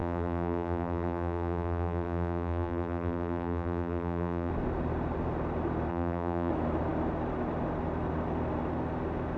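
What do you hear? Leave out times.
Motorcycle engine running steadily at cruising speed, with wind and tyre noise echoing in a long road tunnel.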